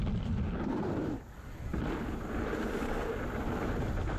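Wind rushing over the microphone and trail noise from a Cube Two15 downhill mountain bike descending at speed. About one and a half seconds in, the noise drops briefly, then a sharp knock comes back in.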